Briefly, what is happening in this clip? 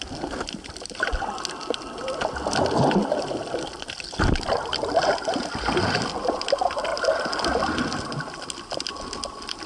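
Underwater sound from a camera in a waterproof housing while snorkelling: muffled rushing and bubbling water that swells and fades, with many irregular clicks and a few dull knocks against the housing.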